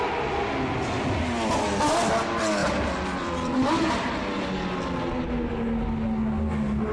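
Porsche sports car engines at high revs on a race circuit, loud, the pitch climbing and dropping back a few times, most sharply around one and a half and three and a half seconds in.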